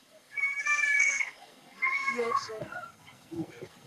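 Two faint, drawn-out meows from a cat, the first about half a second in and the second shorter one about two seconds in.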